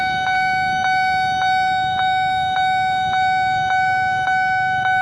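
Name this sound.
crossing bell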